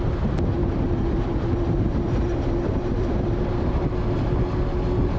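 Twin Mercury Racing 450 supercharged V8 four-stroke outboards running steadily at high speed, a constant engine tone over the rush of wind and water from the hull.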